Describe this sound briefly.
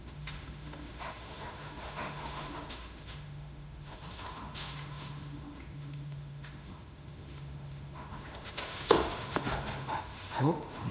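Great Danes playing, an adult and a young puppy, heard quietly.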